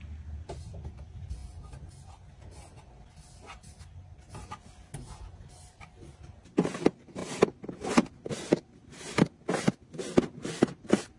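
Hard plastic items being handled in a clear acrylic storage drawer: faint low handling noise and light taps, then from a little past the middle a run of about ten sharp plastic clacks and knocks.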